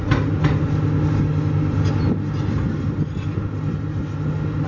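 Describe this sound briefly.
Diesel engines of hydraulic crawler excavators running steadily while they tear down a concrete building frame, with scattered cracks, knocks and clatter of breaking concrete and falling debris.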